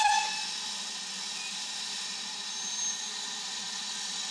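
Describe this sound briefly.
BR Standard Class 4MT tank locomotive 80151 starting away under steam.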